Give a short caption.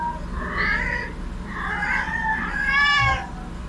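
A series of about six high-pitched animal calls, each short and wavering in pitch.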